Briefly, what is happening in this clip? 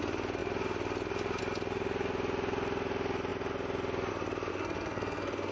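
Homemade mini excavator's 11-horsepower Honda-type petrol engine running steadily while it drives the belt-driven hydraulic gear pump during digging.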